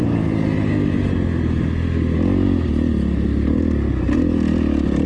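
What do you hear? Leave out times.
Motocross bike engine revving hard as it is ridden, its pitch constantly rising and falling with the throttle and gear changes.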